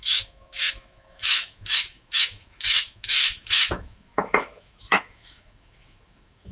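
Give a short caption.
Fingers scraping mashed potato off a stone silbatta grinding slab and roller.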